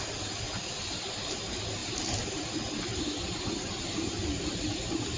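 Rasam simmering in a pan over a gas burner: a soft, steady hiss with a few faint ticks.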